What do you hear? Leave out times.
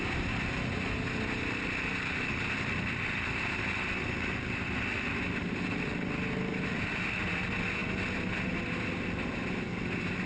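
Motorcycle engines running steadily at road speed in a large group, heard from a rider's helmet camera with loud wind rush over the microphone.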